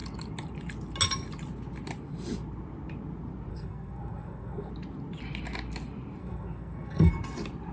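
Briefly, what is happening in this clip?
Close-up eating sounds: chewing of instant noodles and boiled egg, with a few short slurps from the spoon. A metal spoon clinks against the ceramic bowl now and then.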